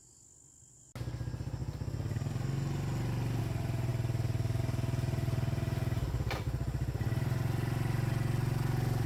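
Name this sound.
vehicle engine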